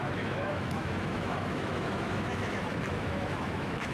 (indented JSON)
{
  "title": "Ln., Sec., Zhongshan Rd., Zhonghe Dist. - Children Playground",
  "date": "2012-02-14 17:16:00",
  "description": "Children Playground, Sitting in the river, Traffic Sound\nSony Hi-MD MZ-RH1 +Sony ECM-MS907",
  "latitude": "25.01",
  "longitude": "121.51",
  "altitude": "15",
  "timezone": "Asia/Taipei"
}